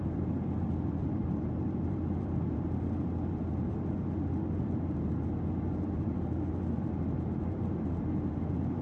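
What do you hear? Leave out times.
Steady cabin noise inside a Boeing 737-800 in flight: a constant deep rush of airflow and its CFM56-7B jet engines, loud and unchanging.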